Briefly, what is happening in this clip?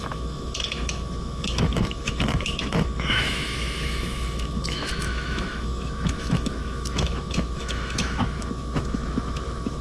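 Small metal parts of a refrigerant line tap valve clicking and scraping as it is clamped around a copper suction line and its screws are turned by hand.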